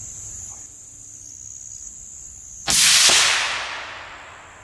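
A single rifle shot from a Sig Sauer Cross bolt-action rifle in 6.5 Creedmoor, a sudden loud crack about three seconds in. Its report rolls away over about a second and a half, with a fainter second crack a fraction of a second after the first. Crickets chirr steadily before the shot.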